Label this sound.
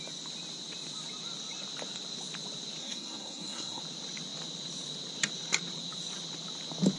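insects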